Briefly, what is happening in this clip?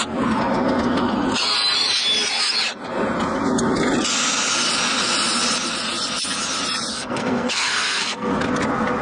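Steel tube clamped in a vise being worked with a tool: several stretches of steady grinding and rasping of metal, cut off abruptly between them.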